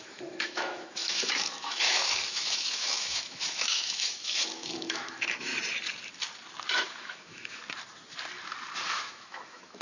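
Footsteps crunching through dry leaves and grass, an irregular crackle with a few sharp clicks.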